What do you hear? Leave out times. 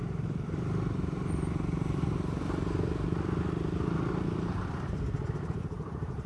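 Motorcycle engine running steadily under way, heard from the rider's seat.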